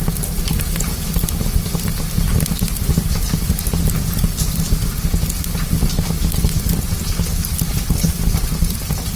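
Wood fire in a fireplace crackling, with scattered sharp pops over a steady low rumble, mixed with the patter of heavy rain.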